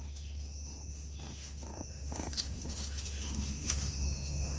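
Black kitten mewing faintly, a few short calls about half a second apart in the first half, with two sharp clicks later on.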